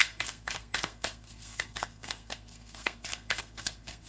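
Tarot deck being shuffled by hand to draw a card: a run of soft, irregular card-shuffling clicks that thin out toward the end.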